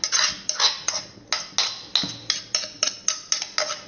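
A spoon tapping and scraping against the rim of a small bowl, knocking grated apple into a saucepan of sauce: a quick run of sharp clinks, about four a second, some with a short scrape.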